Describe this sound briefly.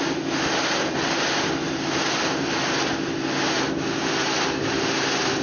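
A dump trailer's raised bed unloading a load of sand-and-gravel concrete mix.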